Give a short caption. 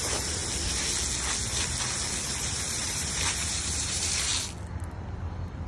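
Steady hiss of a water jet spraying over cut wood slabs on gravel.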